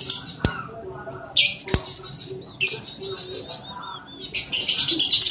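Scaly-breasted munia singing: short, high-pitched twittering phrases, then a longer rapid chatter from about four and a half seconds in. Two sharp clicks fall between the first phrases.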